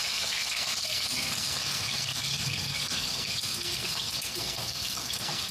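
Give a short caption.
Tofu cubes frying in hot oil in a wok: a loud sizzle that fades slowly as they fry, with occasional light scrapes and taps of a metal spatula against the pan.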